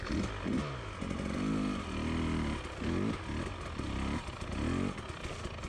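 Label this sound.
motorcycle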